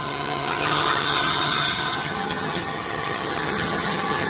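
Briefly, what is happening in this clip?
Steady workshop noise with a low mechanical hum, and scattered light clicks and scrapes of a hand tool working on a metal hydraulic jack housing.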